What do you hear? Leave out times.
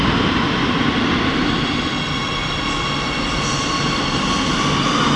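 Madrid Metro Serie 8000 train's electric traction whine over wheel-on-rail rumble.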